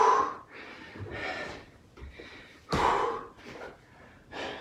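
A man breathing hard from exertion: short, forceful breaths, about four in five seconds, with quiet gaps between them.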